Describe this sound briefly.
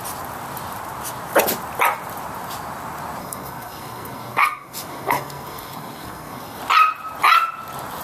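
Chihuahua puppies barking in short, high-pitched yaps.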